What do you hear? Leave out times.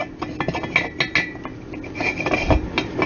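Cast-iron cylinder liner clinking and scraping against the rim and bore of an aluminium JAWA cylinder as it is turned and pressed by hand to try the fit.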